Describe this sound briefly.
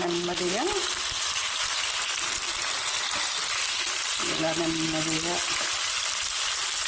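Masala-coated fish pieces shallow-frying in hot oil in a pan, with a steady sizzle.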